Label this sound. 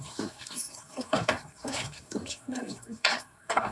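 stirring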